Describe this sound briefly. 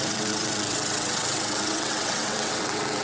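Honda HR194 walk-behind mower's small four-stroke petrol engine running steadily while cutting grass.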